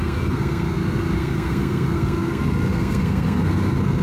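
An engine running with a low, rapid pulsing, growing louder over the last couple of seconds.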